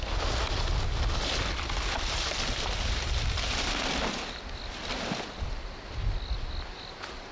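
Dry palm fronds rustling and scraping as they are dragged across grass and dirt, over wind buffeting the microphone.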